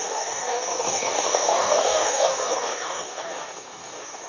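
Plastic toy ladder truck pushed by hand along gritty concrete, its wheels rolling with a rough, even noise that grows louder about two seconds in and then fades away.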